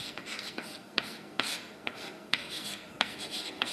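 Chalk writing on a chalkboard: faint, irregular scratches and taps as each stroke of a word is drawn.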